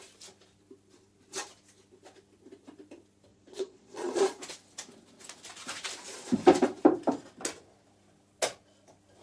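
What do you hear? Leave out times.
A small oak box being handled on a wooden workbench: scattered light knocks and clunks of wood as the box and its lid are turned in the hands and set down.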